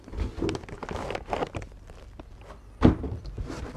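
Unpacking noise: a cardboard box and foam packing rustling and scraping as an oscilloscope is lifted out, with a loud thump about three seconds in.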